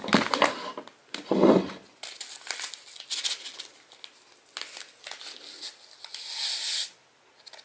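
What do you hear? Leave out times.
Paper instant-coffee stick packets being torn open, crinkled and shaken, with irregular rustles and clicks and two longer hissing tears or pours, as the coffee is emptied into a ceramic mug.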